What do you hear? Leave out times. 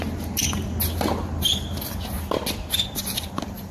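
Tennis rally on an outdoor hard court.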